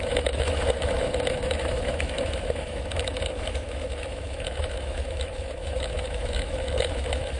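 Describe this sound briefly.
Mountain bike riding a gravel dirt track, heard from a handlebar-mounted GoPro: steady wind rumble on the microphone, with tyre noise on the gravel and the bike rattling over bumps.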